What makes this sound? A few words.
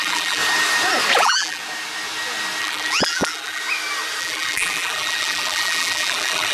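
hair dryer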